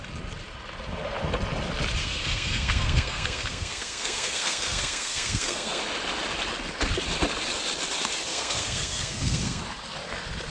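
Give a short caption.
Wind buffeting the microphone of an onboard camera on a mountain bike riding a dirt trail, with gusty rumble from the tyres and airflow and a few sharp knocks as the bike rattles over bumps.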